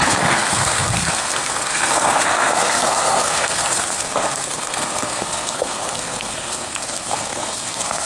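Feet scuffling and sliding on loose dirt and gravel: a loud scuff right at the start, then a steady hiss of shifting grit with scattered small clicks of stones.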